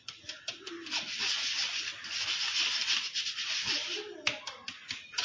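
Plastic spoon rubbing flour and cocoa powder through a mesh sieve: a dry, scratchy rasp in quick repeated strokes that eases off about three and a half seconds in.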